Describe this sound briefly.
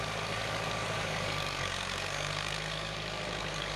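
1962 John Deere 3010's four-cylinder gasoline engine running steadily as the tractor is driven, its engine note stepping up and down in pitch several times.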